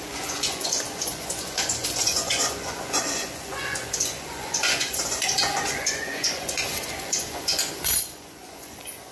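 Hot oil crackling and spitting as mutton meatballs deep-fry, with a steel ladle clinking against a steel bowl as the fried balls are set down. A loud clack comes near the end, and it is quieter after that.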